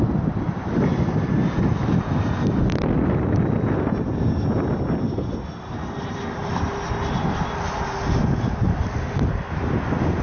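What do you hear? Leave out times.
Twin electric motors and propellers of a FlightLineRC F7F-3 Tigercat radio-controlled model plane in flight.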